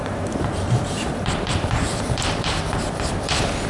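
Chalk writing on a chalkboard: a quick run of faint, short taps and scratches, about seven of them, as a short label is chalked on.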